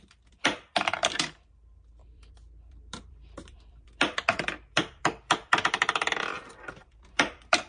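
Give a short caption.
Small plastic balls of a Connect 4 Shots game bouncing on a wooden tabletop and clattering into the plastic grid: several bursts of rapid clicks and rattles with short pauses between throws.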